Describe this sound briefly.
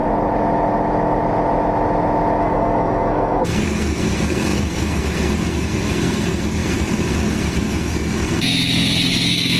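Light airplane's piston engine and propeller running at takeoff and climb power, a loud steady drone.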